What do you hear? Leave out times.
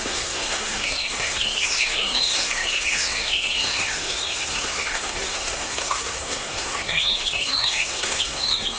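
Outdoor ambience of birds chirping in clusters of quick high calls, over a steady background hiss with a faint thin high tone.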